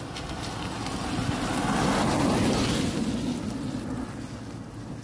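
A car passing close by, its tyre and engine noise swelling to a peak about halfway through and then fading away.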